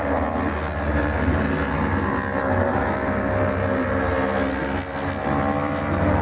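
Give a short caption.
Several racing motorcycles lapping a road course together, a continuous overlapping engine sound with each bike's pitch rising and falling as it brakes and accelerates through the bends.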